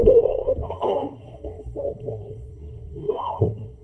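Young girls' voices and giggling, with no clear words, and a couple of dull low thumps, one just after the start and one near the end.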